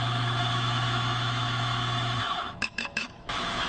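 Electric espresso grinder running steadily, grinding coffee beans into a portafilter with a low motor hum and a gritty hiss. It cuts off suddenly a little over halfway through. A few sharp clicks follow near the end.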